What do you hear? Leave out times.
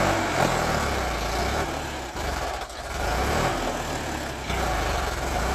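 Sonalika DI 745 tractor's diesel engine running steadily while the tractor works through loose soil, levelling a field.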